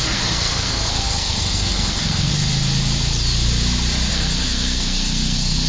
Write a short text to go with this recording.
Near high-speed railroads, traffic sound, birds sound, Cicada cry, Dog sounds